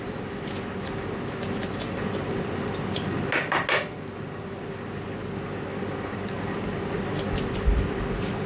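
Small brass model steam engine parts, pistons and cylinders, clinking and clicking against each other as they are handled and fitted together by hand, with three sharp clinks close together about three and a half seconds in and another near the end. A steady workshop hum runs underneath.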